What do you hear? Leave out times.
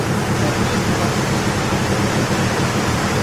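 Steady rush of water from a small river cascade and its rapids, an even roar with no breaks.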